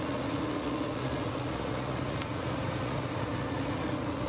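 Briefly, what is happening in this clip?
Caterpillar tracked hydraulic excavator's diesel engine running steadily under load as it works its boom and bucket.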